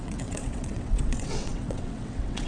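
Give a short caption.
Scattered light clicks of typing on a computer keyboard.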